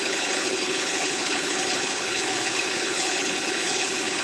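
Mini lathe running with a fly cutter cutting a workpiece in a vise on the cross slide, mixed with the whir of a cordless drill driving the cross-slide feed handle. The sound is even and unbroken throughout.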